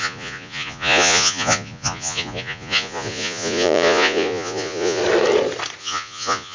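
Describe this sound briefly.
Shiba Inu lapping water from a stainless steel bowl.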